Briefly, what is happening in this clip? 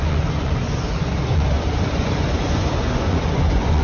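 Jeepney engines idling in a covered terminal, a steady low rumble, with voices in the background.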